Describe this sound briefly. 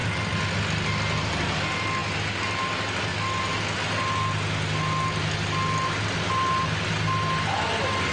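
Antique tractor engine running loud and steady at the pull.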